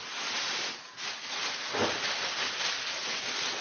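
A shopping bag being handled, giving a continuous crinkling rustle that dips briefly about a second in.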